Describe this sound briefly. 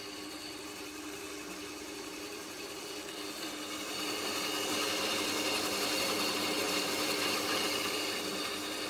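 BOKY benchtop drill press running with its twist bit cutting into a steel plate.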